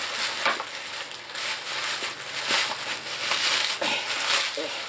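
Clear plastic bag crinkling and rustling as it is pulled open and worked off a yellow plastic road lamp.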